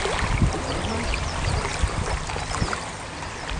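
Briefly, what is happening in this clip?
Small waves lapping and washing over the stony shore of a lake, with wind rumbling on the microphone.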